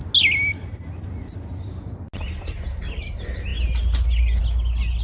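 Small birds chirping: several loud, quick chirps and sweeping whistles in the first two seconds. Then fainter repeated chirps go on over a steady low rumble.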